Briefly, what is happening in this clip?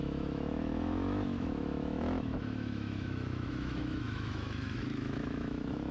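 Honda CRF250F dirt bike's single-cylinder four-stroke engine being ridden around a motocross track, revving up and falling back repeatedly through throttle and gear changes.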